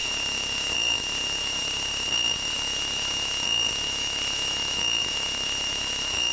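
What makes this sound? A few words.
cockpit whine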